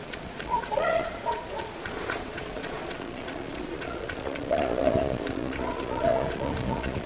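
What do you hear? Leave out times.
Cat lapping water from a metal tub: faint, irregular ticks of the tongue at the water, with short bird calls in the background.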